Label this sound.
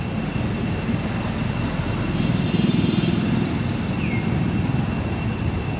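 background rumble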